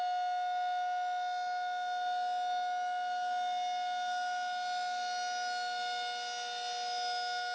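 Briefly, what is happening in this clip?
Federal Signal 2001-SRN rotating siren sounding a steady alert tone, two notes held together at a constant pitch. It swells and fades gently as the horn turns.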